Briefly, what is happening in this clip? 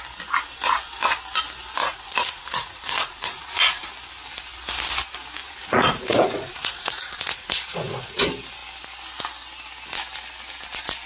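Hot earthenware pot of rice sizzling, with sharp, irregular crackling pops over a faint high hiss.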